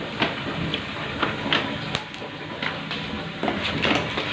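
Hand stirring through shrimp in a plastic bucket of water: wet sloshing with scattered small clicks and knocks over steady background noise.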